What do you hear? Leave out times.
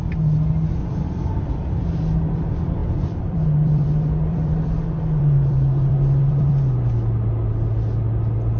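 Ferrari 812 Superfast's naturally aspirated V12 heard from inside the cabin while driving at low revs.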